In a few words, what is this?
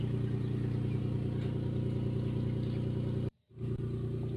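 engine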